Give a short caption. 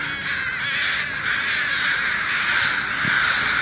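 A large flock of American crows cawing and yelling without pause, their harsh calls overlapping into a dense, unbroken chorus.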